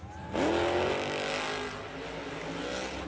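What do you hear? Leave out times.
Monster truck's supercharged V8 engine revving hard.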